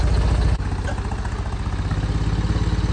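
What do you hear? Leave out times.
NAMCO stand-up forklift running as it carries a truck transmission slung from its forks in chains.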